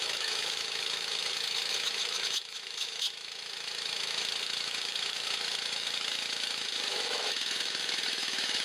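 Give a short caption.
Small 2 hp Montgomery Ward gas engine running steadily, belt-driving an air compressor pump being tried as a pressure and vacuum pump.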